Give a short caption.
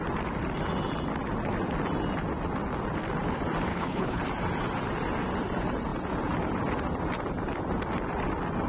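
Wind rushing over the microphone of a motorcycle riding at speed, a loud steady roar with the bike's engine and road noise underneath.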